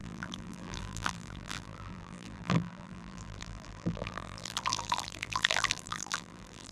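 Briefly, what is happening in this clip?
Coconut milk being squeezed out of grated coconut soaked in water.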